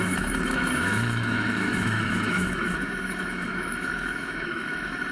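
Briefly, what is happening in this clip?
Motorcycle engine on a track, recorded on board with wind rushing over the microphone.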